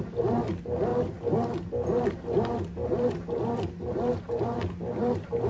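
Consul Maxi Economia 13 kg (CWE13) top-loading washing machine agitating a comforter: the agitator reverses about twice a second, the motor hum rising and falling with each stroke.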